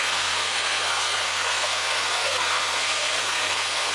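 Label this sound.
background noise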